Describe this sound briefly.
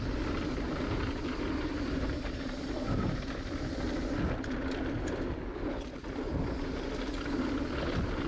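Mountain bike riding fast down a dirt trail: steady wind rush and tyre rumble, with occasional knocks and rattles as the bike hits bumps.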